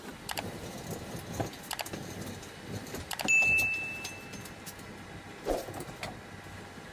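Scattered light metal clanks and rattles as a wheeled steel rack is pulled out of a powder-coating oven, the hung metal engine tins jingling on their hooks. A short ringing ding about three seconds in and a single knock a couple of seconds later.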